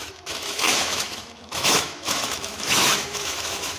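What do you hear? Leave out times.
Thin patterned wrapping paper being pulled off an orchid and crumpled by hand: an irregular run of rustling and crinkling.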